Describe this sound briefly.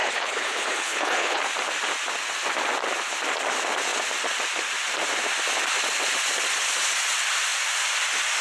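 Sea washing against rocks: a steady hiss of surf and spray.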